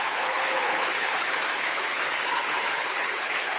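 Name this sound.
applause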